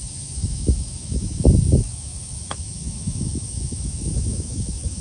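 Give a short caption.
Steady outdoor background of low rumble and hiss.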